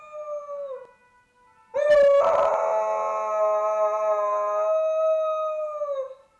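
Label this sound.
dog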